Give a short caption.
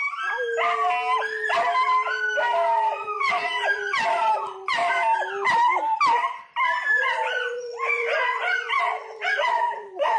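Two dogs, a merle-and-white dog and a small black-and-tan dog, howling together.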